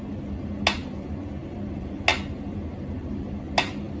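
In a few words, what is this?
metronome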